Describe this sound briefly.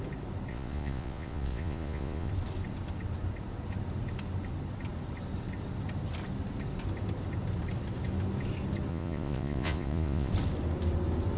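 Car engine and road noise heard from inside the cabin, a steady low hum that grows louder as the car pulls away and gathers speed.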